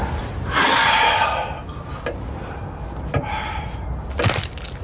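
A man's harsh gasp for breath about a second in, then a few sharp clicks near the end.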